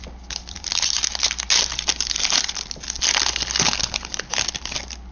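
Foil wrapper of a Panini Prizm football card pack crinkling and tearing as it is ripped open by hand: a dense, high crackle that starts about half a second in and stops shortly before the end.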